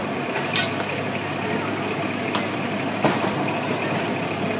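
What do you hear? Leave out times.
Steady running of fire trucks' diesel engines at a working fire.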